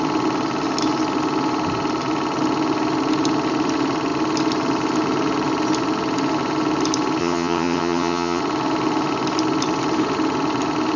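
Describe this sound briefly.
Small-gauge movie projector running: a steady mechanical whir from its motor and film transport, with faint scattered ticks.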